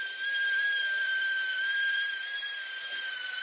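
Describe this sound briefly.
Ryobi random orbital sander with 80-grit paper running steadily across weathered white mahogany timber, giving a high, slightly wavering whine.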